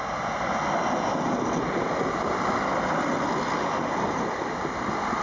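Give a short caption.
Two Stadler Regio-Shuttle RS1 diesel railcars coupled together passing close by.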